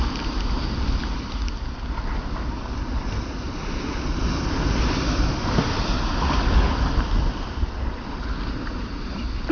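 Breaking waves and surf churning around a sea kayak in rough seas, with wind buffeting the microphone as a steady low rumble.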